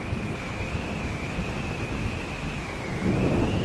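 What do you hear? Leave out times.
Heavy rain hissing steadily with low rolling thunder.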